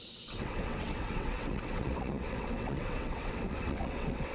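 Wind rushing over the microphone with a low rumble as a mountain bike rolls quickly along a concrete road; the noise comes in suddenly about half a second in and then holds steady.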